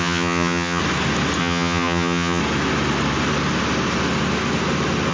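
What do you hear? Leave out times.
Kubota tractor's diesel engine running under load as it pulls a rotary tiller through a flooded rice paddy. The engine note dips and recovers a couple of times.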